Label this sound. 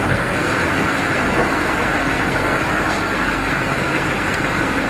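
truck engine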